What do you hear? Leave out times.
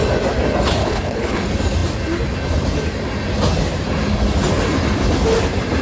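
A train of covered grain hopper cars rolling past: a steady rumble with wheels clacking irregularly over the rail joints and crossing.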